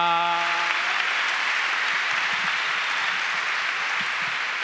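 A man's unaccompanied sung note, the held end of an improvised Basque bertso verse, stops about a second in. Audience applause follows and continues.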